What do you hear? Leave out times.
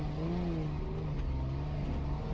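Off-road 4x4's engine running under way on a dirt trail. Its note holds steady.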